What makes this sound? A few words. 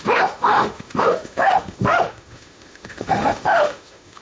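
dog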